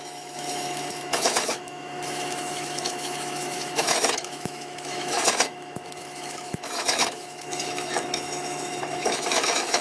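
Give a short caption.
Wooden spoon stirring roasting coffee beans in a dry metal pan.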